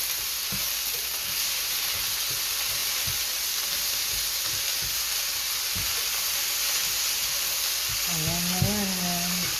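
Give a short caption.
Sliced mushrooms, red onion and green bell pepper sizzling steadily in a nonstick frying pan over high heat. They are stirred with a silicone spatula that scrapes and taps irregularly against the pan.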